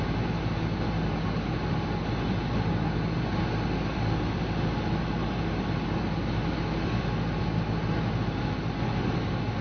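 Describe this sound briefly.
Single-engine light aircraft's piston engine and propeller, heard from inside the cabin, running with a steady drone on final approach to land.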